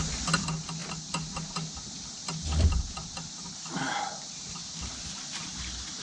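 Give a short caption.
Bare feet thumping on a boat's wooden plank deck and fishing gear knocking as a rod is lifted from its holder, with scattered light clicks.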